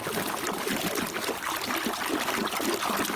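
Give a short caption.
Water sloshing and splashing in a basin as a hand swishes a muddy plastic toy motorcycle back and forth to wash it: a dense, continuous run of small splashes.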